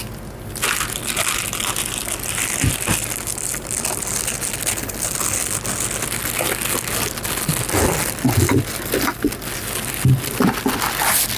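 Plastic wrapping crinkling and rustling as it is pulled off the sections of a stand-up paddle board paddle, with a few knocks as the parts are handled.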